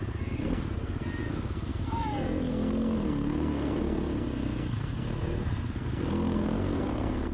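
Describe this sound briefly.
Enduro dirt bike engine idling steadily.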